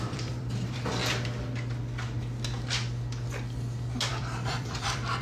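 Soft irregular rustling and scraping with a sharp tap about three and a half seconds in as a baby spider monkey climbs and clings to the bars of her wire cage, over a steady low hum.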